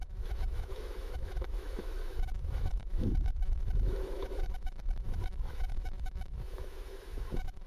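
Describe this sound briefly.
Muffled sound of water moving around a camera held under water: a steady low rumble with scattered short knocks.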